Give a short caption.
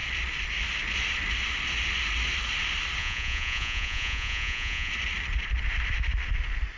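Skis sliding over packed snow, a steady hiss, with wind rumbling on the microphone. Both get louder as the run goes on.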